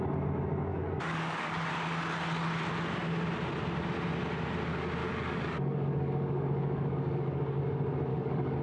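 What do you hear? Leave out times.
Car engine droning at a steady highway cruise, with no change in pitch.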